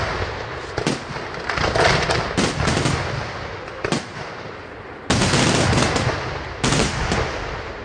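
Aerial fireworks shells from a professional La Rosa Fireworks display bursting in quick succession with sharp bangs. The heaviest blasts come about five seconds in and again about a second later, followed by a fading rumble.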